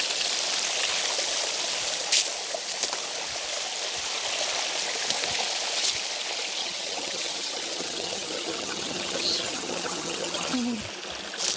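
Small woodland creek and waterfall running over rocks, a steady rush of water, with a few sharp clicks over it.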